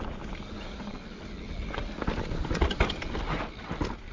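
Mountain bike riding down a dirt trail: a steady rumble of the tyres on packed dirt, then from about two seconds in a quick run of knocks and rattles as the bike goes over bumps and roots.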